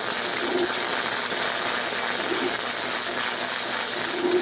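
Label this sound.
welding arc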